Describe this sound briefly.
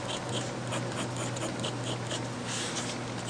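Medium steel fountain pen nib scratching across notebook paper in quick runs of short strokes, hatching and writing, with brief pauses between runs. A nib with a little feedback: not the smoothest, not the scratchiest. A steady low hum sits underneath.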